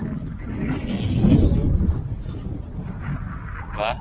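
Wind buffeting the microphone: a gusting low rumble that rises and falls, with faint voices under it.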